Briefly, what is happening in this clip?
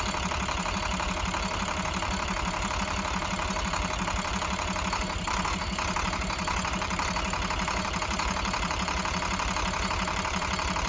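2009 International MaxxForce DT inline-six diesel engine idling steadily.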